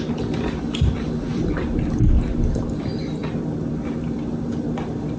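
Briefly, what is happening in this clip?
Someone biting into and chewing a pickle wrapped in cotton candy: soft wet mouth sounds and faint clicks over a steady low room hum.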